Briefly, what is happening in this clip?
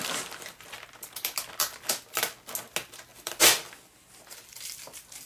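Bubble wrap crinkling and rustling in irregular bursts as it is handled.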